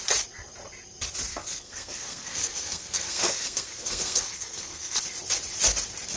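Cardboard boxes being shifted and stacked by hand: irregular knocks and scrapes of cardboard with rustling of cardboard and plastic wrapping.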